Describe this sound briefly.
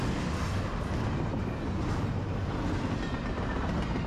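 Double-stack intermodal freight train's well cars passing close at track speed: steel wheels rolling on the rails in a steady, loud rush of noise.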